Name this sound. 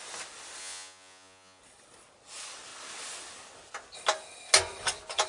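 gas stove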